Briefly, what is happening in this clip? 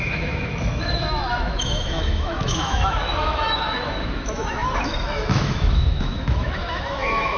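Volleyballs being hit and bouncing on a wooden sports-hall floor during team warm-up, with frequent sharp strikes, short high squeaks of shoes on the court, and indistinct chatter of players in a large hall.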